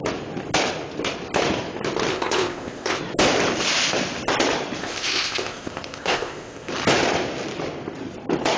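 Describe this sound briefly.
Many fireworks going off: sharp bangs at irregular intervals, some in quick clusters, over a continuous rumble of more distant bursts.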